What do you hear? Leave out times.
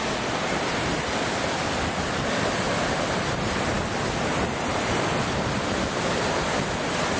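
Lake Superior waves breaking and splashing on a rock shoreline, a steady rush of surf, with strong wind buffeting the microphone.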